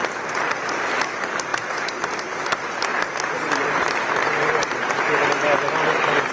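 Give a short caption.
A large crowd applauding continuously, many hands clapping at once.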